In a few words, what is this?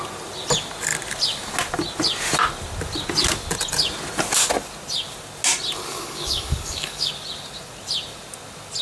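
rifle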